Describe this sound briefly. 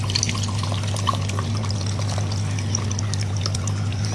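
Coconut water trickling from holes pierced in a coconut into a stainless-steel tumbler, splashing and dribbling.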